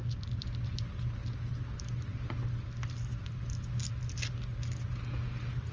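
Small scattered crackles and ticks of adhesive tape being peeled off a coiled antenna cable and the cable being handled, over a steady low hum.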